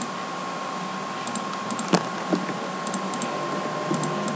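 Light clicks of a computer mouse and keyboard, coming in small scattered clusters, with one sharper click a little past halfway. Underneath is a steady hiss and a faint steady tone.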